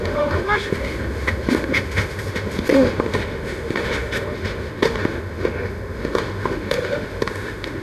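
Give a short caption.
Tennis balls struck by rackets during doubles points on a clay court: a series of sharp hits.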